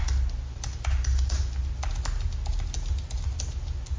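Typing on a computer keyboard: a quick, irregular run of key clicks, over a low steady hum.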